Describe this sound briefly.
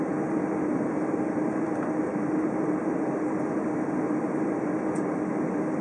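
Steady cabin noise inside a taxiing Airbus A320: an even rush of engine and air noise with a constant low hum.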